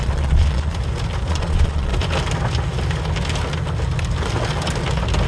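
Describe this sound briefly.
Hail and heavy rain drumming on a car's roof and windshield, a dense, irregular clatter of hard hits over the low rumble of the car driving.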